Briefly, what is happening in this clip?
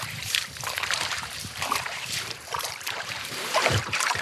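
Shallow lake water splashing and sloshing around a canoe as it is pushed through it by hand, with irregular wading steps.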